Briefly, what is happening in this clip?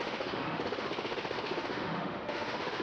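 Machine gun firing long bursts of rapid automatic fire, one after another with brief breaks between them.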